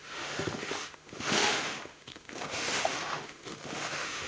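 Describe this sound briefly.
Hands kneading and stirring damp groundbait mixed with boiled pearl barley in a fabric bucket, just moistened with water.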